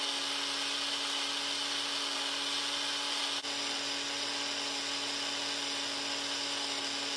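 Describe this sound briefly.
Lionel 97 coal elevator's electric motor running, driving the bucket chain conveyor with a steady whirring hum that shifts slightly in pitch and loudness a few times.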